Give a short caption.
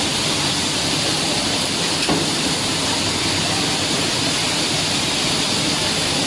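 Steady factory-floor machinery noise around an induction brazing machine: a continuous hiss with a low hum underneath and a few faint knocks.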